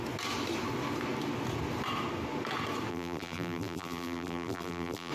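Hard plastic toy ring pieces clicking and knocking against each other as they are handled and fitted together. There are about six sharp clicks at irregular intervals over a steady background hiss.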